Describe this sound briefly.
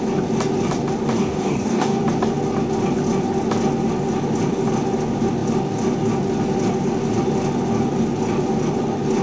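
A steady mechanical hum of several held low pitches, unchanging, with a faint hiss above it.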